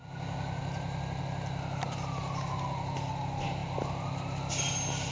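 A medic unit's siren wailing in the distance, one slow fall and rise in pitch, over a steady low engine rumble; the unit is running with its siren on to a fire alarm call.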